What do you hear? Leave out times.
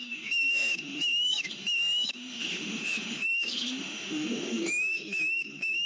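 Ospreys calling.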